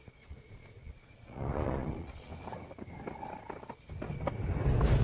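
Plastic base of an Electrolux LTE09 washing machine being set in place and its screws started with a hand screwdriver: handling knocks and a run of short clicks and rattles that begin about one and a half seconds in and grow louder near the end.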